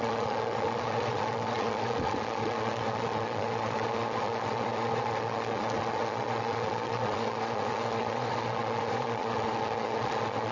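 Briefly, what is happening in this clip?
Steady hiss of a pan of yellow rice simmering on the stove, over a low steady hum.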